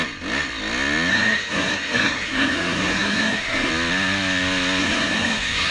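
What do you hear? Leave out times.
Dirt bike engine revving up and down again and again under the rider's throttle, its pitch rising and falling in quick sweeps.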